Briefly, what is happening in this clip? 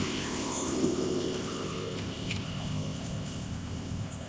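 Road traffic.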